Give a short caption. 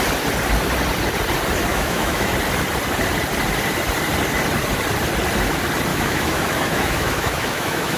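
Heavy rain pouring down on an elevated railway station, mixed with a BTS Skytrain electric train rolling along the platform and slowing to a stop.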